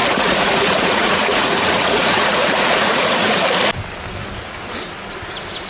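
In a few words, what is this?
stream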